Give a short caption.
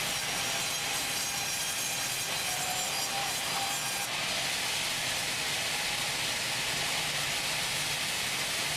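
Large band saw resawing 8-inch-wide walnut planks, the blade cutting through the wood with a steady, loud hiss.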